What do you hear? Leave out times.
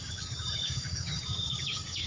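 Wild birds chirping in repeated short bursts over a steady, high-pitched drone of insects.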